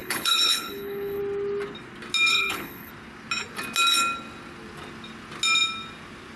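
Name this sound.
crossing bell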